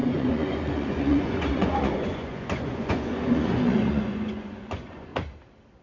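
A train running with a steady rumble and low hum, its wheels giving irregular sharp clicks over rail joints. It fades out near the end.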